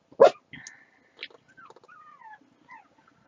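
A dog gives one short, sharp bark about two-thirds of half a second in, followed by soft, high whining that slides down in pitch.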